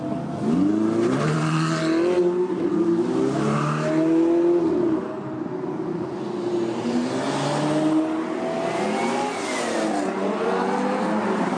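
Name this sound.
sports car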